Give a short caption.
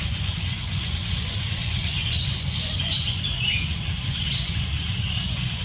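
Outdoor ambience.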